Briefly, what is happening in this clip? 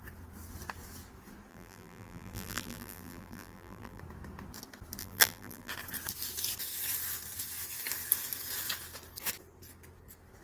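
Jelly squishy bear toys squeezed and handled by hand: scattered sharp sticky clicks and crackling over a steady low hum.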